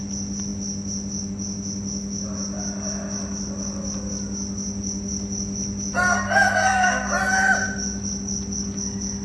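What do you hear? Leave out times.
Steady high-pitched trill of crickets over a steady low hum.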